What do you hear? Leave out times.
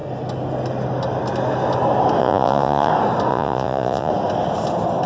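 A vehicle engine running steadily under a constant rushing noise.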